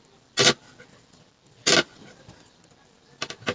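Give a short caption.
Steel knitting needles clicking as stitches are worked.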